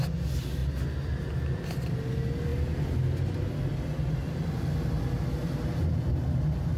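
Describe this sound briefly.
Car engine and tyre rumble heard from inside the cabin while driving, a steady low rumble with the engine note slowly rising and falling as the car slows and picks up speed.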